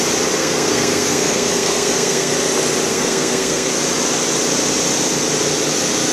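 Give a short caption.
Steady motor drone with an even hiss over it, without a break.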